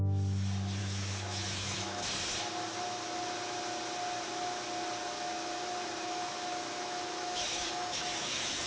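Belt grinder running with a steady whine, its abrasive belt sanding a wooden hammer handle; the sanding hiss swells about two seconds in and again near the end as the wood is pressed to the belt.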